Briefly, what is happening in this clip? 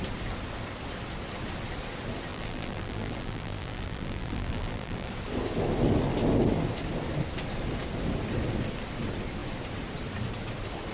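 Steady rain falling, with low rolls of thunder rising and fading several times.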